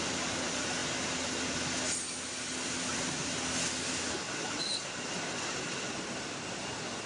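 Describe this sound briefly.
Steady hum and noise of car assembly-line machinery, with a couple of brief knocks.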